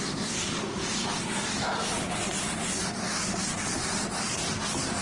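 Cloth duster rubbing chalk off a chalkboard in repeated wiping strokes, a dry swishing hiss.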